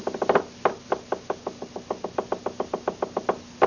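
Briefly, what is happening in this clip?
A fast run of evenly spaced percussive strikes.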